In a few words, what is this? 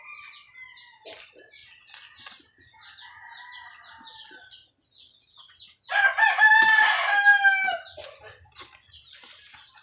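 rooster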